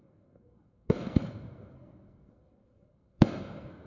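Aerial firework shells bursting. A sharp bang comes about a second in, with a second one just after, and each trails off in a long echoing tail. Another bang comes past the middle and a further one near the end.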